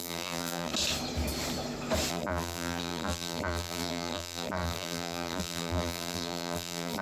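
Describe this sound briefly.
Rolling pin clacking and rolling on a round wooden chakla board as paratha dough is rolled out.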